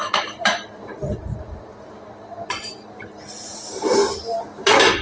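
Serving utensil clinking and scraping against a ceramic bowl and a pressure-cooker pot as fish curry is ladled out: a few sharp clinks, with a louder cluster of knocks near the end.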